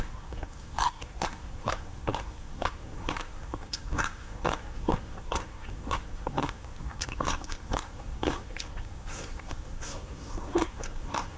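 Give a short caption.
Frozen passion fruit pulp, seeds and all, being bitten and chewed close to a clip-on microphone: a dense, unbroken run of crisp ice cracks and crunches.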